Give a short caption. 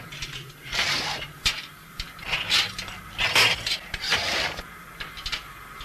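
Steam locomotive fireman shovelling coal: the steel shovel scrapes into the coal in the tender and the coal is thrown into the firebox, in repeated quick, irregular strokes. The fire is being built up for the climb.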